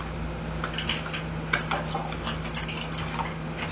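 Packaging being handled: a small box and its contents taken out and turned over, giving a scatter of short crinkly clicks and rustles. A steady low hum runs underneath.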